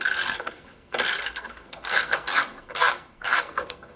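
Socket ratchet wrench clicking in repeated short runs as its handle is swung back and forth, backing out a bolt that holds the recoil starter housing on a small engine.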